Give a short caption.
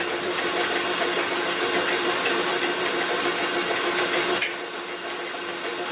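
Geared-head drill press running with a steady gear whine and hum while a countersink cuts into brass from underneath.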